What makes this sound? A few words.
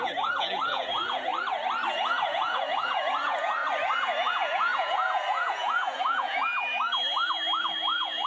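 siren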